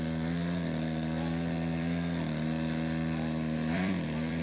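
Large 3D aerobatic RC airplane's engine and propeller in a nose-up hover (prop hang): a steady pitch held with small throttle corrections, dipping and then swinging up briefly about three and a half seconds in.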